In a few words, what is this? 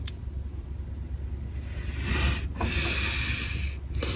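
handling noise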